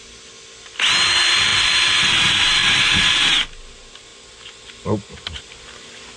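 Cordless drill with a sanding bit running at a steady high whine for about two and a half seconds, then stopping, as it sands the fiberglass and epoxy around a sailboat's centerboard slot. A faint knock follows.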